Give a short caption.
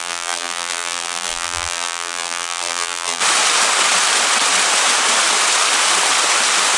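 Stream water flowing with a steady, even rush that does not change.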